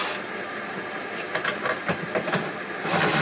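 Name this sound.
drill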